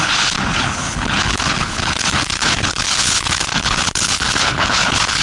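Wind buffeting the microphone of a camera on a Suzuki RM250 two-stroke motocross bike ridden at speed, a rough rushing noise that mostly covers the engine.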